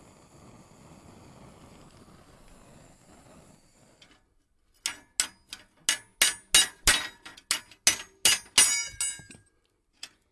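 A handheld gas torch flame hissing, with wind on the microphone, then cutting off. Then a hammer strikes the bent steel cutter bar of a New Holland 451 sickle bar mower about a dozen times, roughly three ringing blows a second, to straighten the bent section after heating it.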